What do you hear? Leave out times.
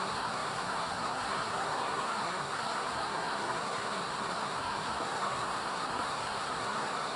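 Steady rushing of a mountain stream, an even hiss of water that does not change.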